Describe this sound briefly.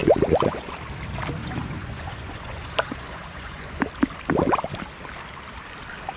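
Shallow stream running over stones, with a steady rush of water, heard from a camera at the waterline. Wading dogs slosh and splash close by.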